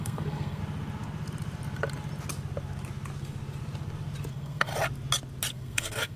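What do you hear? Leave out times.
Sauce being scraped from a clay mortar into a glass bowl: light scraping.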